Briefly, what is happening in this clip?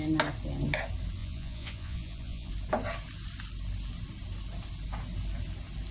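Chopped onion and ginger sizzling as they sauté in a nonstick frying pan, while a wooden spoon stirs them, scraping and knocking against the pan in scattered strokes.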